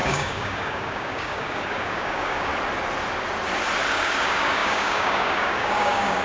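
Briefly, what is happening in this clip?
Ice hockey in play: skates scraping across the ice and sticks working the puck over a steady wash of rink noise, with a few sharp clacks.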